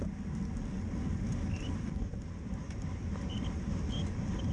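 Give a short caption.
Wind rushing over the microphone of a road bike's onboard camera at racing speed, about 25–29 mph.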